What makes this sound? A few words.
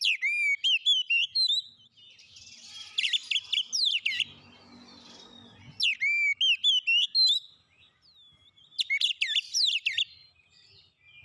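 magpie-robin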